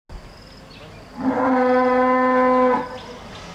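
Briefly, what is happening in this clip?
Cattle lowing.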